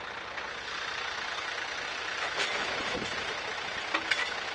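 Rear-loader recycling truck's engine idling steadily, with a few sharp clatters of recyclables being tipped into the rear hopper about two and a half and four seconds in.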